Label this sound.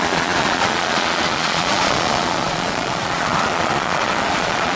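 ocean waves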